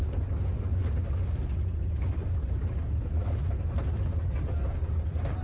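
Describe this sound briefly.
Mercedes-Benz OH 1521 bus on the move: its diesel engine gives a loud, steady low rumble, mixed with road and body noise.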